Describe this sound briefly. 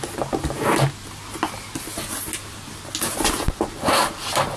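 A cardboard box being handled and opened: scattered taps, knocks and short scraping rustles of cardboard as the box is turned over and its close-fitting lid is worked off.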